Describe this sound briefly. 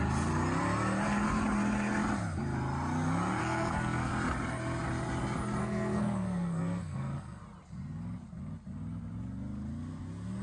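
Off-road competition 4x4 truck engines revving hard, rising and falling in pitch.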